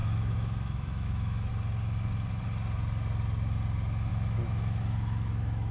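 An engine idling steadily at an even pitch, with no revving.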